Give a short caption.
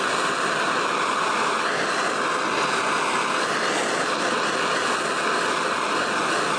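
Gas blowtorch flame burning with a loud, steady roaring hiss that starts suddenly.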